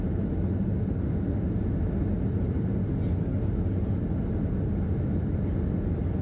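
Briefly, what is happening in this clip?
Steady low rumble inside an airliner cabin as the plane rolls and taxis after landing.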